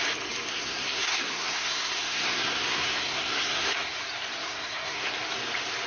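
Seasoned chicken thighs sizzling in hot olive oil in a skillet as they are laid in skin side down with tongs to brown. The sizzle is loudest at the start and swells again briefly about a second in.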